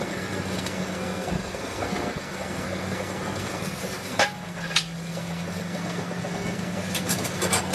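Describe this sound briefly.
Caterpillar crawler dozer's diesel engine running steadily under load as its rear ripper shank tears through rocky ground.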